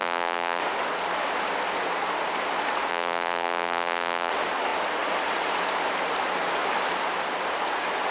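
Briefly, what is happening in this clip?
Mountain creek water rushing steadily over rocks.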